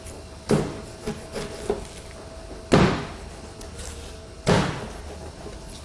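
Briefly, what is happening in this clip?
A large curved rocking pizza-cutter blade chops down through a baked pizza onto a plastic cutting board.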